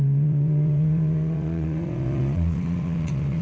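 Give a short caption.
2013 Scion FR-S's 2.0-litre flat-four running through a PTUNING DS-325 stainless steel dual exhaust, heard from inside the car while driving.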